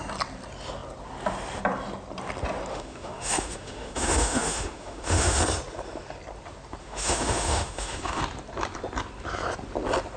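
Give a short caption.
Close-up eating sounds of ramyeon noodles and kimchi: irregular crunching bites and chewing, with several louder noisy bursts scattered through.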